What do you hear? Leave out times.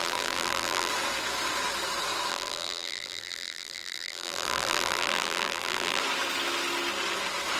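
Treadmill DC motor driving a 4x6 metal-cutting band saw through a V-belt.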